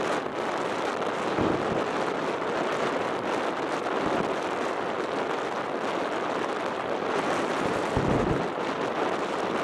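Strong storm wind blowing across the microphone: a steady, loud rushing noise, with low thumps from heavier gusts about two seconds in and again near the end.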